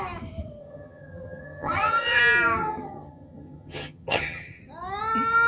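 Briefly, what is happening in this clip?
Two domestic cats yowling at each other in a face-off: three long, wavering caterwauls that rise and fall in pitch, the threat calls of cats squaring up to fight.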